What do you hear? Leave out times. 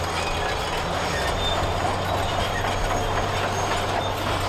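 Caterpillar D10T crawler bulldozer on the move: its diesel engine runs steadily under the continuous clanking rattle of its steel tracks, with some faint squealing from the tracks.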